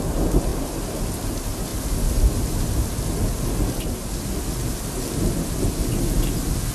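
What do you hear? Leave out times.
Heavy rain falling steadily with rolling thunder rumbling underneath.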